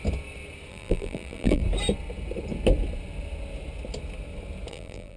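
Clicks, knocks and rustles of gear being handled in the cabin of a parked Cessna 152, over a faint steady hum. The sharpest knock comes about one and a half seconds in, and the sound cuts off abruptly near the end.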